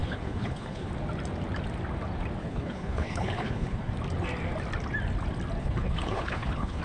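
Water trickling and sloshing, with scattered small splashes and knocks that grow busier near the end.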